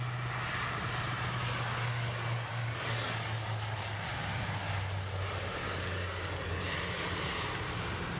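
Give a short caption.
Bombardier Dash 8 Q400 turboprop at take-off power on its take-off run and climb-out.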